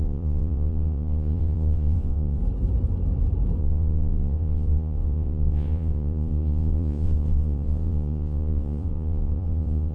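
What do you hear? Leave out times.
Steady low rumble of a car driving slowly over packed snow, heard from inside the cabin: engine hum under tyre and road noise.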